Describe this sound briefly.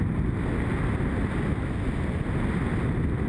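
Wind buffeting a GoPro's microphone, with skis running over packed groomed snow during a fast descent.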